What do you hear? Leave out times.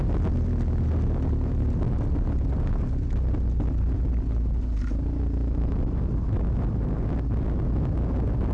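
BMW HP2's boxer-twin engine running on a bumpy dirt track, its note rising and falling a little with the throttle, with heavy wind noise on the microphone.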